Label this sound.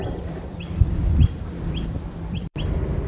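RC tractor motor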